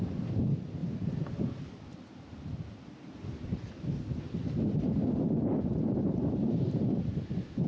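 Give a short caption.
Wind buffeting the microphone.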